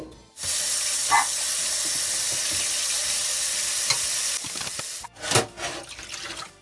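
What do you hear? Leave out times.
Cold tap water running hard into a stainless steel bowl of blanched beef short ribs as they are rinsed.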